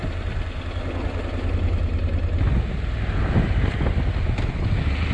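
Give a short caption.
Honda NC750X motorcycle's parallel-twin engine running under way, a steady low rumble with road noise.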